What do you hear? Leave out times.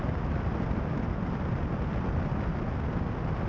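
Light single-engine airplane in level cruise: a steady, loud drone of the piston engine and propeller mixed with rushing airflow.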